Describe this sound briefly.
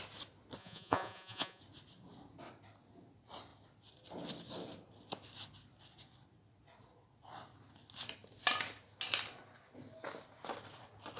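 Scissors snipping through a sheet of offset paper: irregular runs of sharp cuts with short pauses between them.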